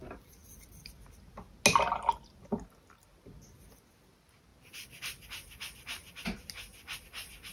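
Paintbrush brushing over a soft pastel swatch on sketchbook paper, blending it, in a run of quick even strokes about three a second that starts about five seconds in. About two seconds in there is a short clatter.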